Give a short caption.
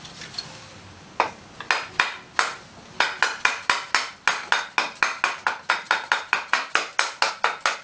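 Soft-faced mallet tapping a polished aluminium plate to seat it on a Harley-Davidson Shovelhead engine-and-transmission assembly. A few scattered knocks come first.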